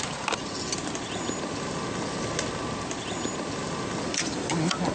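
A few short, sharp clicks over a steady outdoor background; the two loudest come about half a second apart near the end.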